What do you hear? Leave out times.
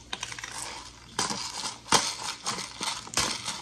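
Handheld spice grinder twisted by hand in short bursts, a dry crackling rattle of peppercorns and salt being cracked over a tomato slice.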